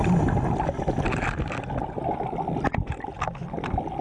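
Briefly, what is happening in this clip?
Scuba diver's exhaled regulator bubbles gurgling and crackling, heard through an underwater camera housing.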